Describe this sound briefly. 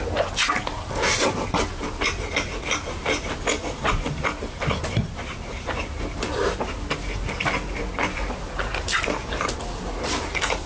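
Close-miked eating sounds of fried rice eaten by hand: chewing, lip smacks and wet mouth clicks.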